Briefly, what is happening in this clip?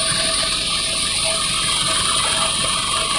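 Helicopter in flight heard from inside the cabin: a steady engine and rotor drone with a high whine and a rush of air.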